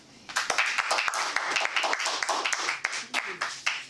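A small audience applauding. The clapping starts about half a second in and dies away near the end.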